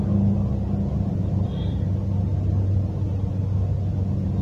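Steady low rumble inside a car, with an even engine hum and no distinct events.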